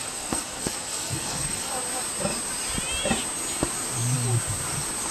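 Lions growling and snarling at close range: a lioness snarling at the male during an unsuccessful mating attempt, with short low growls and a deep, drawn-out growl about four seconds in.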